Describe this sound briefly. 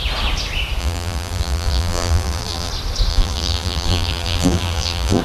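Outdoor ambience with birds chirping and a low steady rumble, and a stick scraping and knocking on a bed of smouldering coals.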